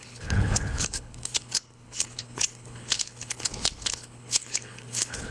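Gloved hands kneading two-part epoxy putty: faint, irregular little clicks and crinkles from the gloves and putty as they are squeezed and worked, several a second.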